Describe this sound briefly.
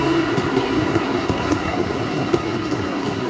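A 2009 Yamaha YZ250's two-stroke single-cylinder engine idling a little higher than normal, its pilot air screw turned out too far so that it sucks extra air through the carburettor.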